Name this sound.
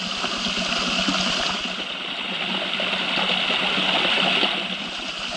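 dripping water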